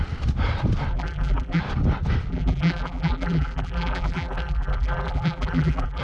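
Running footsteps on a forest trail at a canicross runner's race pace: a quick, even rhythm of footfalls, about three a second, over a constant low rumble.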